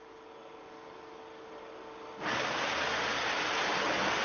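LVD Delta 1250 LB CNC turret punch press running: a steady hum with a faint held tone grows slowly louder, then about halfway through a loud, even rushing noise cuts in suddenly and holds.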